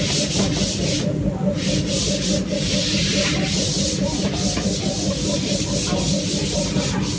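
A chalkboard being wiped clean by hand: a run of quick, hissy rubbing strokes that stop shortly before the end, over a steady low hum.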